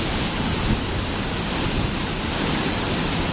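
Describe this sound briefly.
A large waterfall on a mountain torrent.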